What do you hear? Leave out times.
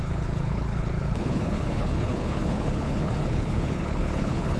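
Motorcycle engine running steadily while riding, with road noise.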